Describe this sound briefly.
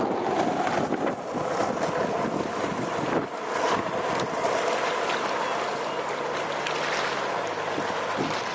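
Wind buffeting a microphone outdoors: a steady rushing with gusts, changing abruptly several times.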